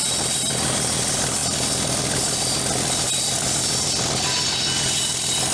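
Class 37 diesel-electric locomotive, its English Electric V12 diesel engine working steadily under power as it hauls the train along, mixed with a rushing wind on the microphone.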